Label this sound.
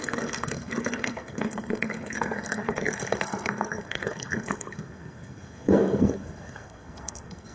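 pouring water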